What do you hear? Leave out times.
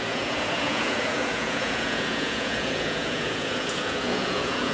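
Dyson upright cyclone vacuum running steadily as it is pushed over carpet, with a few short sharp clicks and rattles of grit going up the cleaner head.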